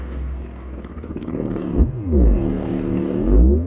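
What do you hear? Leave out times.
Prototype Sundown Audio LCS 10-inch subwoofer (poly cone, rubber surround, double-stacked motor) playing a low bass tone in free air, its cone moving through large excursion.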